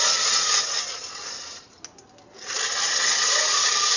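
Handheld electric blower running with a faint wavering whine, blowing air onto burning wood to fan a barbecue fire. It winds down about a second in, goes quiet with a few clicks near the middle, and starts up again about two and a half seconds in.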